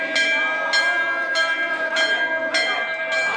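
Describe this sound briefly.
Temple bell ringing continuously during an aarti.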